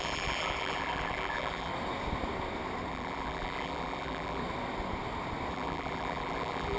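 Steady rush of wind over a GoPro camera's microphone in tandem paraglider flight.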